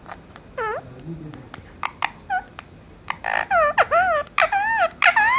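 Rose-ringed (Indian ringneck) parakeet making short warbling calls that bend up and down in pitch. They come scattered at first, then closer together and louder from about three and a half seconds in, with sharp clicks in between.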